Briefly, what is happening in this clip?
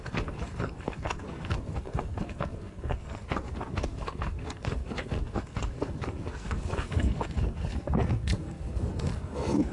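Close-miked chewing and biting of beef bulgogi with bean sprouts and wide glass noodles: a steady run of small wet mouth clicks.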